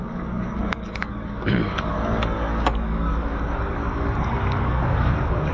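A car engine idling steadily, with a few sharp clicks about a second and a half and two and a half seconds in.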